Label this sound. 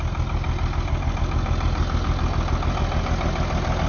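diesel engine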